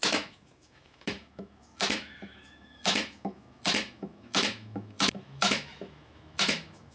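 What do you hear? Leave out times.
SOYI pneumatic brad nailer firing brads into wooden strips and frame.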